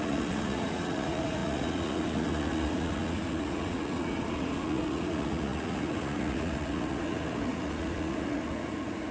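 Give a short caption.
DB class 612 tilting diesel multiple unit running, with a steady engine drone.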